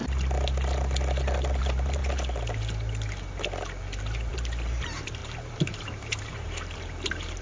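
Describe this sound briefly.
Male lion lapping water: short, wet, irregular laps and splashes over a low steady hum that shifts pitch a few times.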